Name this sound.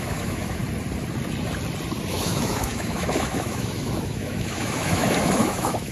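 ocean waves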